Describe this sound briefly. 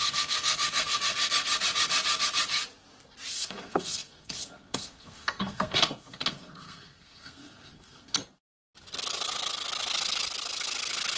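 Hand file rasping in quick, even back-and-forth strokes on a solid cast iron cylinder block held in a vise, rounding it to a casting-like profile.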